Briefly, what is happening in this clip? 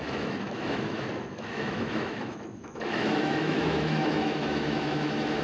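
Badland electric winch running under load, its motor whining steadily as it pulls a car up the ramps onto a car trailer.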